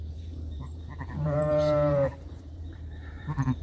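A sheep bleating once, a single steady call of just under a second about one and a half seconds in.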